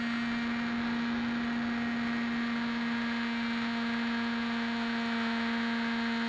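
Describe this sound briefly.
Electric motor and propeller of a Hobby King Bixler RC plane in flight, picked up by its onboard 808 keychain camera: a steady buzzing drone with air rushing past.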